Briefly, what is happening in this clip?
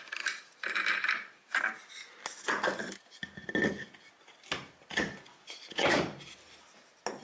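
Hand-handling noises of workshop parts: irregular knocks, clinks and rubbing as a small aluminium pulley comes out of a metal vise and a nut is turned down by hand onto a wooden pulley on a steel spindle.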